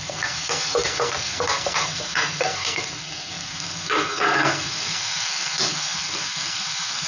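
A metal spoon scraping and knocking against steel pots as mashed toor dal is scooped into a pan, over the sizzle of onions, tomatoes and spices frying in oil. The knocks stop about four and a half seconds in, leaving a steady sizzle.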